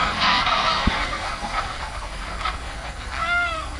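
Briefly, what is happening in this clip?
A large flock of geese honking.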